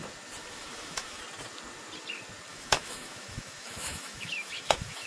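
Stone slabs clacking against one another as they are laid in a mud-mortared wall: a few sharp knocks, the loudest about two and a half and four and a half seconds in. Faint bird chirps sound between them.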